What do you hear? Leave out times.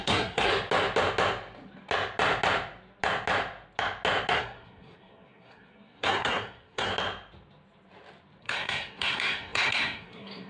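Hammer blows on the metal of an electric fan motor during a bearing change.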